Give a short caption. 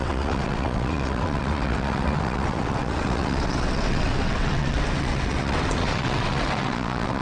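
Steady rush of street traffic and wind noise, heard from a moving bicycle, without a break.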